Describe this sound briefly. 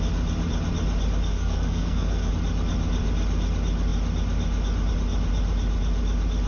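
Helicopter engine and rotor running steadily, with a fast, even beat from the rotor blades over a low drone.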